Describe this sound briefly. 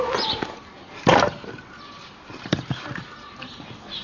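Small birds chirping and chickens clucking, with a few sharp knocks of firewood being handled and fed into a metal wood-burning stove.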